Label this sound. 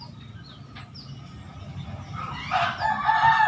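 rooster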